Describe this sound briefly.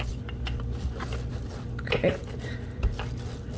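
Wooden rolling pin rolled over floured seitan dough on a wooden board.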